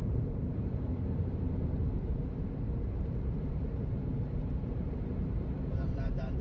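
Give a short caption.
Steady low rumble of engine and tyre noise heard inside a car's cabin while it cruises at highway speed.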